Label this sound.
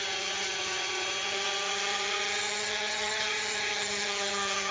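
rotary tool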